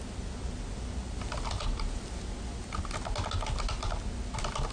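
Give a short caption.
Typing on a computer keyboard: several runs of quick keystrokes with short pauses between them, as a terminal command is typed.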